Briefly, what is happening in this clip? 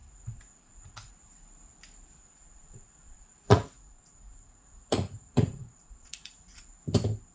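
Casino chips clicking as they are handled and set down on a felt craps table: scattered sharp clacks in small clusters with quiet stretches between. A faint steady high-pitched whine runs underneath.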